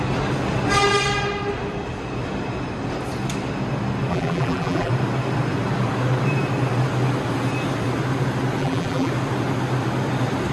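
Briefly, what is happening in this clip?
New York City subway train in the station.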